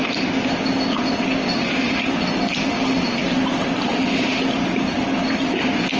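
Soft chewing and wet mouth sounds of someone eating sushi, with scattered small clicks over a steady low hum.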